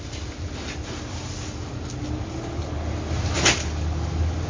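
Sack-handling noise: a low steady rumble with one sharp thump or knock about three and a half seconds in.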